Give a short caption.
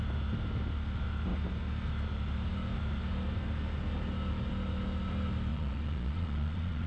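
Off-road vehicle's engine running under way across sand.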